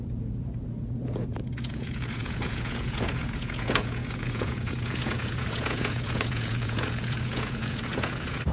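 Plastic shopping cart being pushed along a store floor: wheels rolling and the basket rattling, with scattered clicks and knocks over a low steady hum. The rattle builds about one and a half seconds in and cuts off suddenly near the end.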